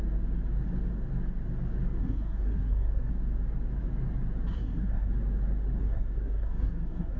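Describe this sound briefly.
Passenger train running, heard from on board: a loud, steady low rumble and hum.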